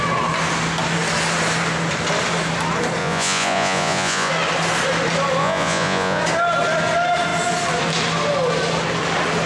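Ice hockey rink sound: skates scraping the ice and indistinct shouts and chatter from players and spectators over a steady low hum, with a sharp knock about three and a half seconds in.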